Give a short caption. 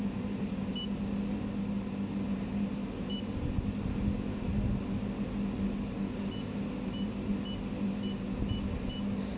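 200 kW three-phase inverter running with a steady electrical hum. Its touch-screen panel gives scattered short, high beeps as keys are pressed.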